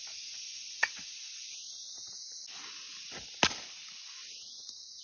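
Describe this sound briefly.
Steady high-pitched hiss of outdoor rural ambience, broken by scattered sharp clicks and knocks.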